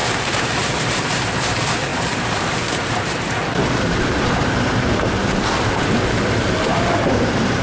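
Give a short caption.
Chicken deep-frying in a cauldron of hot oil, a steady sizzle, with a few sharp clicks of utensils.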